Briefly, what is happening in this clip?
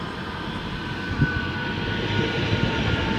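DB class 442 Talent 2 electric multiple unit coming in along the track, growing steadily louder as it nears, with wheel rumble and a thin whine that falls slightly in pitch.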